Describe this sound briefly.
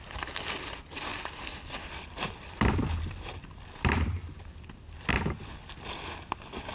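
Gränsfors Bruks Scandinavian Forest Axe chopping into a log.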